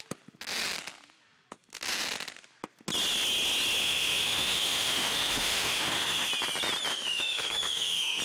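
Consumer fireworks: several short hissing bursts, then a ground fountain firework catches about two and a half seconds in and sprays with a loud steady hiss, crackling, and a high whistle that slowly falls in pitch.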